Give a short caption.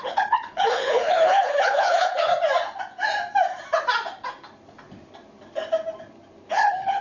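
Two women laughing together in bursts of pulsing laughter.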